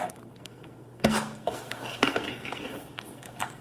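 A few faint clicks and light knocks, spaced about a second apart, from handling a fat-tire e-bike front wheel and the hardware at its hub.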